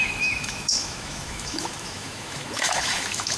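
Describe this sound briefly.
A bird calling in short repeated trills over faint outdoor background.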